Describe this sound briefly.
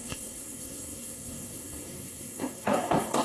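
A hard-boiled egg tapped against steel cookware to crack its shell.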